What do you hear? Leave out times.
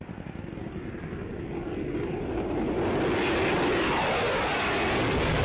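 Fighter jet flying past overhead.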